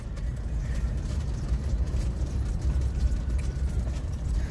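Pickup truck's low, steady engine and cab rumble, heard from inside the cab as it rolls slowly along a bumpy dirt track.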